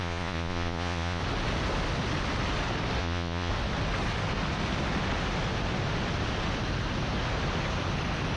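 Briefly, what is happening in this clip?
Floatplane's engine running under a steady rush of wind noise as it glides down low over calm water to land.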